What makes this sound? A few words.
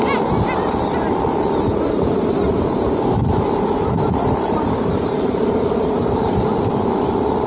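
kite hummer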